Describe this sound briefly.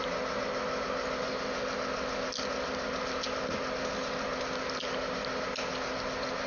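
A person chewing food with their mouth close to the microphone, with scattered wet mouth clicks and smacks over a faint steady hum.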